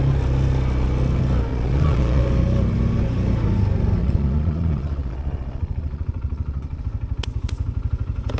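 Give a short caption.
Loncin XWolf 300 ATV engine running while riding.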